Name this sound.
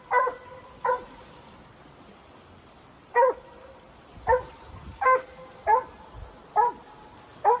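dog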